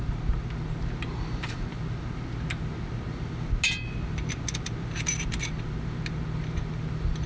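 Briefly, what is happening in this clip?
Scattered metallic clinks and taps as a bolt and loose parts knock against the rocker arms and valve bridges of an open Detroit Diesel 6V92 cylinder head, worked by hand.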